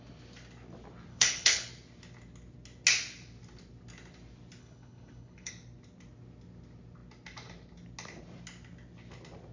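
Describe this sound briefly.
Sharp metal clicks and clacks from a prosthetic leg being adjusted with a hand tool at its pylon and foot fittings: about five loud ones, scattered unevenly, with fainter ticks between, over a steady low hum.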